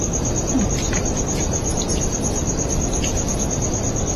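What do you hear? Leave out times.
Crickets trilling in one steady, high, unbroken tone, with a few light clicks now and then.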